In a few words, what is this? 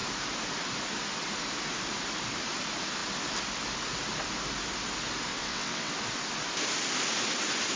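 stream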